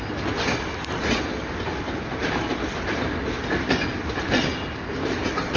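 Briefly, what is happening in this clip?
Romanian CFR passenger train coaches rolling past, a steady rumble with the wheels clattering in many sharp, irregular clicks over rail joints and switches.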